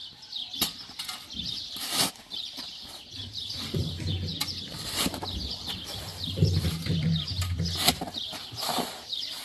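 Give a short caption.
Livestock bleating.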